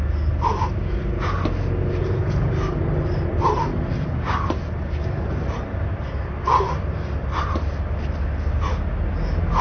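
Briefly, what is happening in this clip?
A person breathing hard from exertion.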